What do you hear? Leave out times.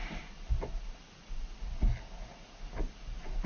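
Irregular knocks and thumps, some with a low rumble, picked up through an underwater camera housing on a seabed rig as small sharks bump and nose around it.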